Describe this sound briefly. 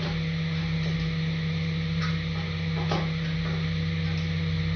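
Scattered light clicks and metal taps from hand tools working the exhaust header nuts.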